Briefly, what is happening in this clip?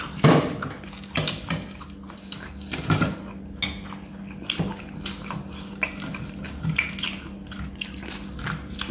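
Spoon and ceramic plates clinking and knocking on a metal tabletop as someone eats, in irregular knocks.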